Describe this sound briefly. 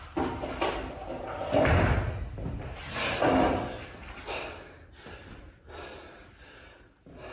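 Thuds of a person landing on the floor while jumping over a stepladder topped with a wooden board, with a hall echo.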